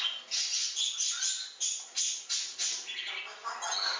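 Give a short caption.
Young African grey parrots calling, several at once.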